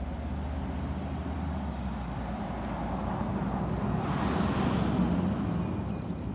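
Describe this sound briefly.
Waste Management garbage truck working the street.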